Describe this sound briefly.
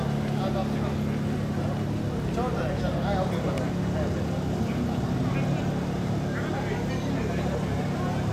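A vehicle engine idling with a steady low hum, under scattered voices of people.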